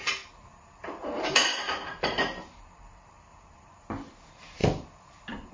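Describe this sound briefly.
Kitchen utensils and cookware knocking and clinking.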